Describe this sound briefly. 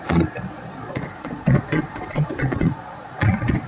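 Typing on a computer keyboard: faint, irregular keystrokes.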